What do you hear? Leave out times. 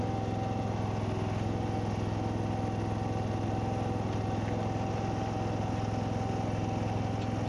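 Smithco bunker rake's small engine running steadily as the ride-on machine drives and rakes through a sand bunker.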